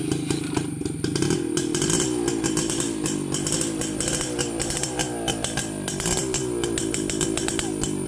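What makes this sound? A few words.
motorcycle engine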